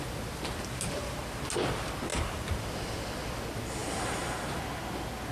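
Handling noise: a few sharp clicks and knocks from a handheld microphone being set down and a small digital recorder being handled, then a soft rustle about four seconds in.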